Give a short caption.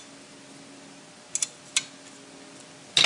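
Sharp metallic clicks and clinks of small bolts and tools being handled while handguard bolts are started into an AR-15 upper receiver.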